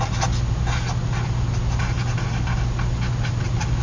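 Buttons on a TI-84 Plus graphing calculator being pressed one after another: a run of short, irregular plastic key clicks, over a steady low hum.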